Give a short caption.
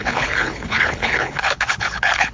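A wooden stick stirring and beating egg-and-flour batter in a wooden bowl.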